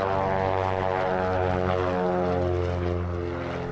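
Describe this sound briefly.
Cessna O-2A Skymaster's push-pull twin piston engines and propellers passing low and climbing away.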